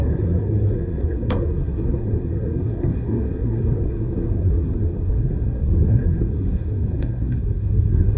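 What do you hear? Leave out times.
Wind buffeting a head-mounted camera's microphone on an exposed cliff-top platform: a steady low rumble that rises and falls, with a few light clicks.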